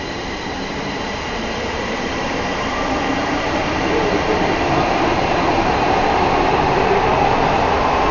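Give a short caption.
Tokyo Metro Tozai Line subway train running along the underground platform, its wheel and track noise growing steadily louder.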